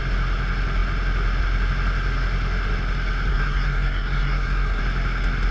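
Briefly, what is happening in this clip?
DHC-1 Chipmunk's single piston engine and propeller running steadily on the landing approach, heard from inside the cockpit with a steady rush of airflow.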